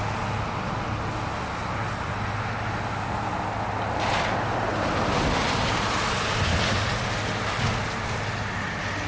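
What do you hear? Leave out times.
Steady engine rumble of a Caterpillar wheeled excavator working on a house demolition, mixed with road traffic noise. A low hum runs under a broad haze.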